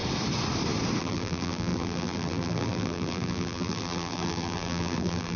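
Surf breaking and washing onto a sandy beach, mixed with wind buffeting the microphone in a steady low rumble. A brief thump comes near the end.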